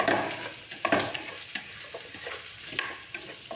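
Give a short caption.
Meat, potato and onion sizzling in an aluminium pot while long wooden chopsticks stir and scrape through it, knocking often against the pot.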